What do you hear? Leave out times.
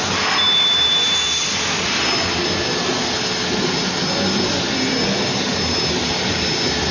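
LDPE bag sealing and cutting machine running.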